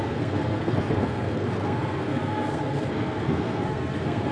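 Cabin noise inside a Boeing 787 during takeoff: the jet engines and rushing air make a loud, steady low rumble, with a faint steady whine over it.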